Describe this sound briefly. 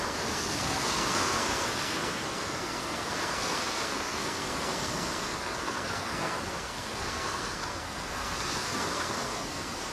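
Ocean swell breaking and washing in white water against a rock ledge just below, a steady rushing that swells and eases a little.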